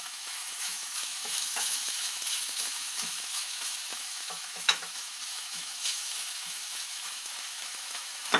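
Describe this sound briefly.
Chicken breast and sliced vegetables sizzling as they stir-fry in a stainless steel pan.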